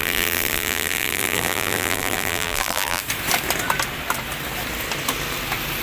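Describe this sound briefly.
Vehicle engines running in the street.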